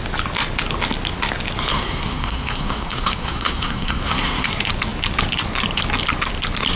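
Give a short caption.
Jack Russell terrier chewing and gnawing a raw pig's trotter.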